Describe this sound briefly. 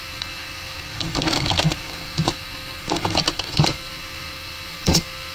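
Computer keyboard tapping in two short runs.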